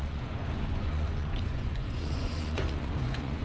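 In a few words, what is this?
vehicle engine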